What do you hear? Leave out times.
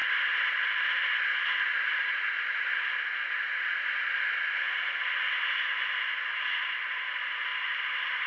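Steady road and wind noise of a vehicle travelling along a winding road, heard through a dashcam's small microphone, with a faint steady high whine underneath.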